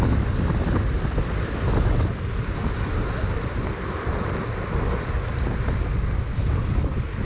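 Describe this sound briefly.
Wind buffeting the microphone during a Onewheel XR ride: a loud, steady low rumble of rushing air.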